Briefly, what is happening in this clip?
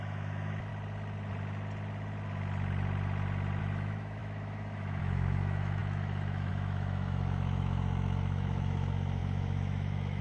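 Yanmar compact diesel tractor engine running steadily under load as it drives a rear rotary tiller through the field.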